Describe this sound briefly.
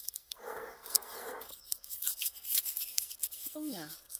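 Horse crunching Polo mints close to the microphone, a run of crisp crackly crunches.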